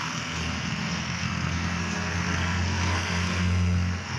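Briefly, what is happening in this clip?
Vehicle engines running close by over steady road traffic noise.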